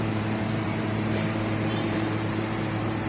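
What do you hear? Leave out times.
Steady low mechanical hum of bakery machinery, unchanging throughout, with a few faint tones coming and going above it.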